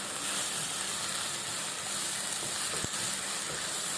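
Onion-tomato masala with freshly added chopped tomatoes sizzling in oil in a non-stick kadai as a wooden spatula stirs it; a steady hiss, with one brief click about three seconds in.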